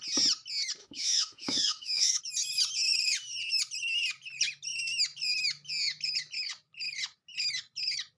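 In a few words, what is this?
shrike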